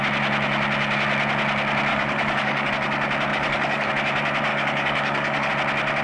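Steady drone of an aircraft engine: a low hum under an even hiss that holds the same level throughout.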